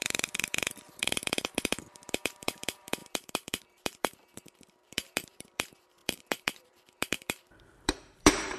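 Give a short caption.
Hand tools clicking and tapping on the metal of a Cummins 5.0 V8 diesel being taken apart.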